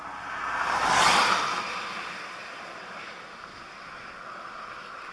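Strong wind blowing in a gust that swells to a peak about a second in and eases off, then keeps up a lower steady rush.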